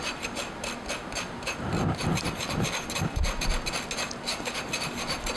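Small fine-mesh strainer being tapped and shaken to sift powdered sugar: a faint, fast, even scratchy ticking. A couple of soft knocks come near the middle.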